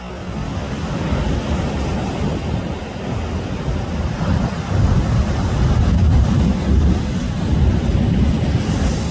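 Ocean surf breaking, a deep rumbling wash of waves with wind buffeting the microphone; it swells to its loudest a little past the middle and eases near the end.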